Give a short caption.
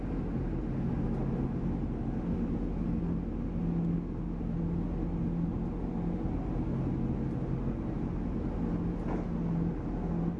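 Diesel train running at speed, heard from inside the carriage: a steady drone with a low engine hum and rail noise.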